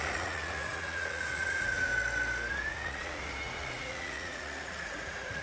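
Electric motor of a Sharper Image Burnout Drifter RC toy car whining. Its pitch sags in the middle and rises again near the end as the car slows and speeds up.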